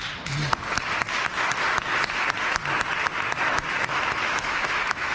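Audience applauding, breaking out suddenly just after the start and going on steadily as a dense patter of many hands clapping.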